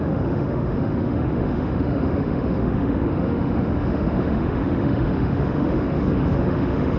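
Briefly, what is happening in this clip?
Low rumble of distant diesel locomotives on an approaching train, slowly growing louder.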